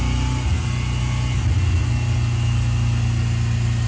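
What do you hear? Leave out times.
LS 5.3 V8 swapped into a Toyota Hilux, heard from inside the cab.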